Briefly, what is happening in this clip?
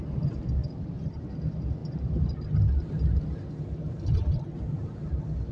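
Car cabin noise while driving on a gravel road: a low, uneven rumble from the car and its tyres on the rough surface, swelling and easing with the bumps.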